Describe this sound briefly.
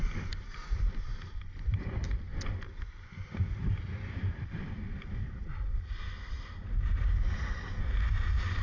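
Wind rumbling on a body-worn action-camera microphone with scattered clicks of skis and poles.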